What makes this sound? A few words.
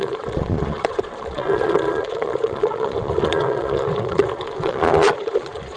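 underwater water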